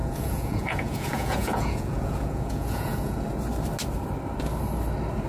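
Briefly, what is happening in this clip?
Steady low background machinery hum, with a few sharp clicks and taps as a plastic squeeze bottle of soapy water is handled against the oxygen cylinder's valve fittings.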